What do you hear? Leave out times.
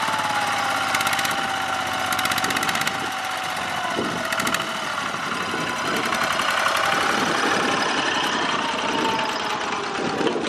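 Single-cylinder diesel engine of a two-wheel walking tractor running hard under load, hauling a trailer of rice sacks through deep mud.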